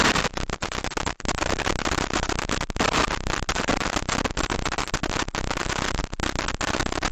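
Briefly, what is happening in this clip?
KTM dirt bike engine revving hard under load on a steep off-road climb, its pitch rising and falling with the throttle. Heard very loud and distorted through the on-board camera's microphone, with wind buffeting and frequent brief drop-outs.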